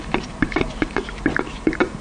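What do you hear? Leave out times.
Close-miked ASMR mouth sounds.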